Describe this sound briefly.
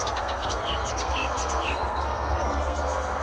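Eurasian reed warbler singing.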